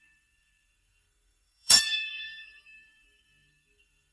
Sound effects > Objects / House appliances
Tanjiro or hf sword fencing sounds silverware ringouts only FINAL 11242025
custom sword fencing like rattly hits sounds inspired by heavens feel and demon slayer. utilizing metal silverware spoons and forks with two spoons tied or tapped to a string.
anime, attack, battle, blade, combat, demon-slayer, duel, epee, fate, feel, fencing, fight, fighting, heavens, hit, kimetsu, martialarts, medieval, melee, metal, metallic, no, ring, ringout, silverware, sword, weapons, yaiba